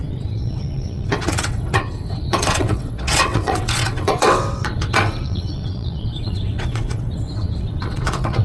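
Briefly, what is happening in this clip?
Socket ratchet clicking, with metal tools knocking, as 14 mm bolts are undone.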